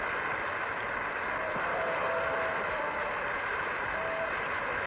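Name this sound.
applause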